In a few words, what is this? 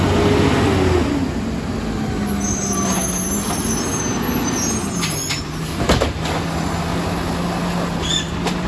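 garbage truck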